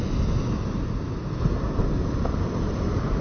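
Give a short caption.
Wind blowing on the microphone, with a steady rush of surf behind it.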